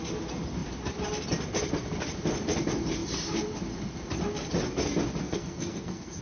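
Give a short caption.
Electric multiple unit in carmine-and-cream livery passing close by, its wheels clicking irregularly over pointwork and rail joints.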